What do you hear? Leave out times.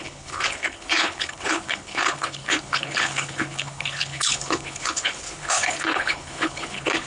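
A person eating close to the microphone.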